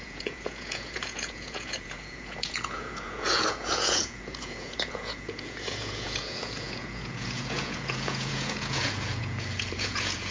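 Close-miked eating sounds of a person biting and chewing food, with small mouth clicks and a louder crunchy spell about three and a half seconds in.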